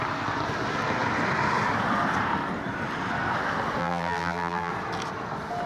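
RSH-10 "Thunderbeam" rotating outdoor warning siren sounding its alert tone. It grows louder over the first second or two, then swells and fades as the horn turns toward and away.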